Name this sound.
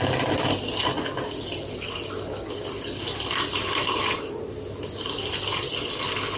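spoon stirring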